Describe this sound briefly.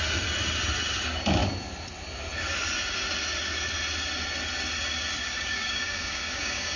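Steam hissing from the side of Union Pacific Big Boy 4014: the boiler feedwater system cycling to put water into the boiler. A short hiss comes first.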